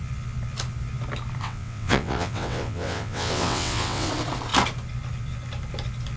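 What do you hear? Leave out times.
HO scale model train coaches being handled and set back on the track.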